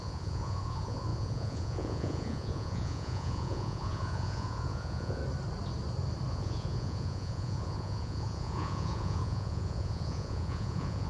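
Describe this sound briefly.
Steady high-pitched drone of insects.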